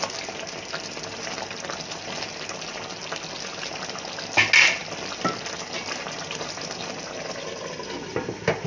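Chicken in coconut-milk sauce simmering in a frying pan, stirred with a wooden spoon, with small scrapes and clicks over a steady hiss. A single sharp knock just before four and a half seconds in is the loudest sound, and a few clinks near the end come as a glass lid is set on the pan.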